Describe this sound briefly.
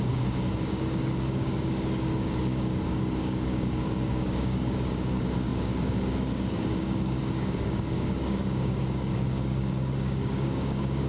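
Cessna 172M's four-cylinder Lycoming engine and propeller running steadily in flight, heard from inside the cabin.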